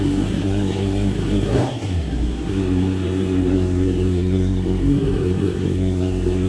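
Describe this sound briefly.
Kawasaki Z900RS inline-four with Akrapovic headers, idling steadily while warming up from a cold start. It is given five short throttle blips.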